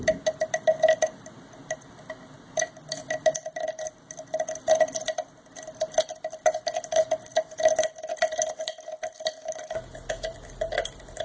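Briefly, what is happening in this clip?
Test tube of potassium permanganate and sulfuric acid under a layer of alcohol, popping with small sharp cracks as manganese heptoxide flashes at the acid–alcohol boundary.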